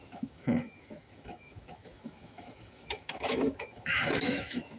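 Light knocks and clicks of battery cells and wires being handled, with a sharper knock under a second in and a short rustling scrape with a knock about four seconds in.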